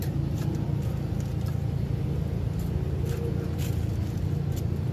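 Steady low motor rumble with a few light clicks, likely from the ladle knocking against the plastic cups as the dipping sauce is poured.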